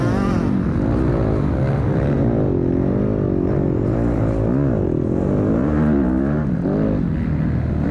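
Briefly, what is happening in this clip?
Dirt bike engine heard from onboard at close range, its revs rising and falling constantly as the rider accelerates and backs off along the track.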